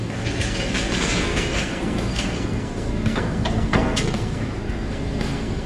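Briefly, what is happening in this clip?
Steady low hum under scattered metallic clanks and rattles of hand tools being worked on an engine.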